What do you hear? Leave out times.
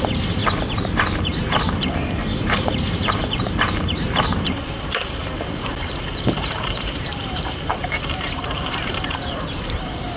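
Soft clicks and taps of hands and a knife and spoon working raw chicken and masala paste.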